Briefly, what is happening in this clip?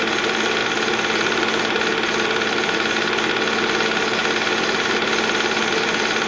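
Movie projector running: a very loud, steady mechanical whir and clatter with a constant hum, unchanging throughout.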